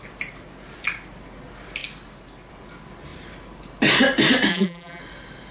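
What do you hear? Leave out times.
A woman sips hot, spicy noodle broth with a light slurp.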